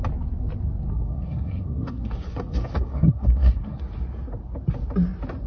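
A woman hiccuping: a few short, sudden catches in the throat, the loudest about two and a half seconds in and another near the end, with small clicks from a plastic cup and straw as she sips, over a low steady rumble inside the car.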